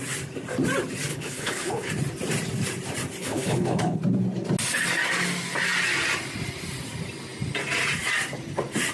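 Gritty scraping and rubbing of semi-dry cement-sand mortar being spread and levelled with a metal straightedge and gloved hands, the bedding layer for floor tiles. Irregular short scrapes, with a longer hissing scrape about five seconds in and a sharp knock near the end.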